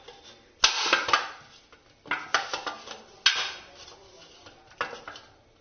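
Stainless steel plate clattering and scraping on a stone counter as a ball of wheat dough is kneaded in it, in four short bursts.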